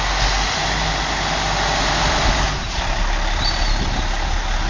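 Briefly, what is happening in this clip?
Fire engine siren wailing.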